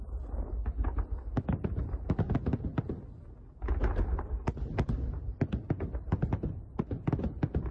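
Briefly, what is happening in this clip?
Fireworks salute: aerial shells bursting in volleys of rapid sharp cracks and bangs over low booming, with brief lulls between volleys.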